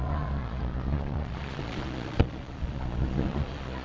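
One aerial firework shell bursting with a sharp bang about two and a half seconds in, over a steady low rush of wind on the microphone and surf.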